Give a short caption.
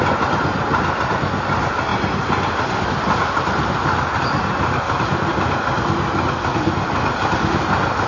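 Express train's passenger coaches passing at speed on the track: a steady, loud rumble of steel wheels running on the rails.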